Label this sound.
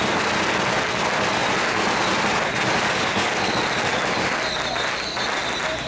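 firecrackers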